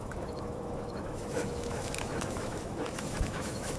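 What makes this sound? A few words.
brush rustling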